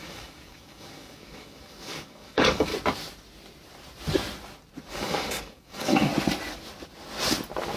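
Hands and a tool working on a small motor armature on a workbench as its copper windings are stripped out: one sharp clack about two and a half seconds in, then scattered scraping and rustling.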